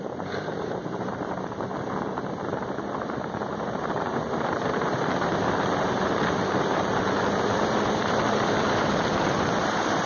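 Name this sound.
aircraft engine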